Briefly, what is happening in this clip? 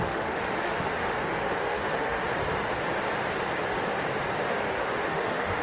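Mountain river rushing steadily, a constant even hiss of flowing water, with a few faint low bumps of wind on the microphone.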